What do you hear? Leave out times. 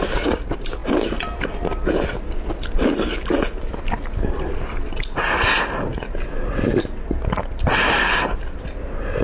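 Close-miked eating of noodle soup: repeated slurps of noodles and sips of spicy broth, with chewing between them.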